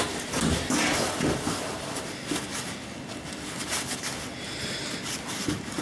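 Four short rustling handling noises in the first second and a half, then faint rubbing as a cloth wipes inside the belt sander's opened gearbox.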